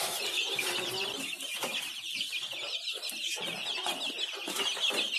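A brood of chicks peeping: a continuous, overlapping mass of short high-pitched cheeps, with a few light knocks from a plastic chick feeder being handled and set down.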